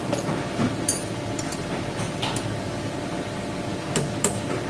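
Several short, sharp metallic clinks of metal parts being handled while the grinding wheel is changed on a tool grinder, over a steady hum.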